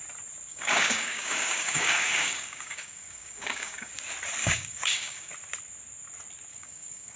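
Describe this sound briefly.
Oil palm harvesting with a long-pole sickle (egrek): a sharp crack.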